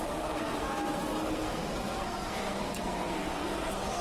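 Steady background murmur of a busy indoor public space, with faint distant voices. There is a single brief click about three seconds in.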